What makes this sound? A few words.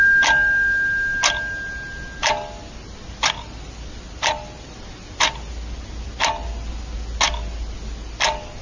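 clock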